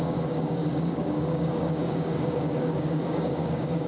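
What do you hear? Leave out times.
Beechcraft King Air twin turboprop engines and propellers running steadily on the ground, loud with several held tones.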